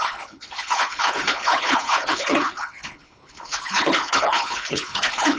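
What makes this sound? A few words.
dog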